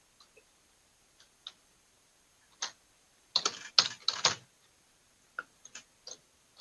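Keystrokes on a computer keyboard as code is typed. There are sparse, faint clicks, with a quick run of several keys about three and a half seconds in.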